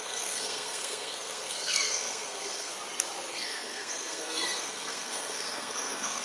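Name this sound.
forest ambience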